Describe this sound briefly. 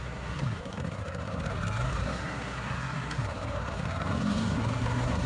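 Zero-turn riding mower's engine running steadily and fairly faint.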